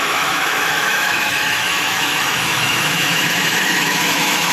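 Steady rushing hiss of pressurised water flowing through a solenoid water control valve and its fittings while the bonnet is drained and the valve opens.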